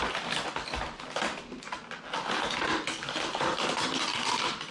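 Clear plastic doll packaging clicking and crinkling as hands work an accessory loose from its moulded tray: a run of irregular taps and rustles.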